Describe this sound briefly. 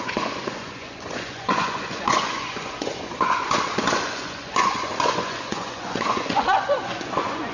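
Pickleball paddles striking a plastic pickleball in a fast rally.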